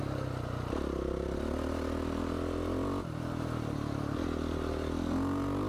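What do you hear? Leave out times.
Yamaha YFZ450R quad's single-cylinder four-stroke engine running hard, loud through an FMF exhaust with its baffle removed. Its pitch climbs and drops back several times, with short breaks as the revs change.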